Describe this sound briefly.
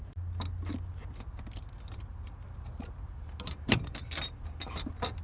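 Light metallic clicks and clinks, a steel engine mount bracket knocking against surrounding engine parts as it is worked into a tight space.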